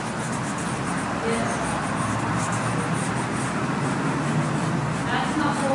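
Coloured pencil scribbling on paper as a picture is coloured in: a faint, rapid run of light scratchy strokes.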